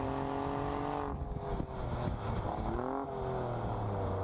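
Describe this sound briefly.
Alfa Romeo Giulia Quadrifoglio's 2.9-litre twin-turbo V6 exhaust under hard driving, its pitch rising through each gear and dropping sharply at the shifts and lifts, about half a dozen times.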